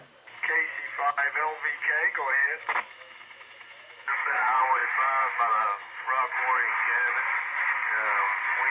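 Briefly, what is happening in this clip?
Voice traffic over a two-way radio, heard through a handheld radio's small speaker: thin, narrow-band voices in a few transmissions, with short gaps and clicks between them.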